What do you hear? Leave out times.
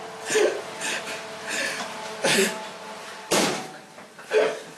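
A baking tin is slid into an oven with a clatter.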